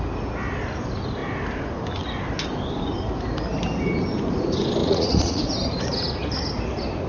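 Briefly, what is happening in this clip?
Small songbirds chirping and trilling on and off over a steady low background hum of outdoor noise, with a few faint sharp clicks.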